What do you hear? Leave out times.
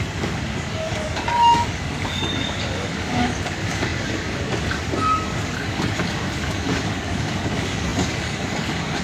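Passenger coaches rolling slowly past over pointwork, wheels running on the rails with scattered short flange squeals.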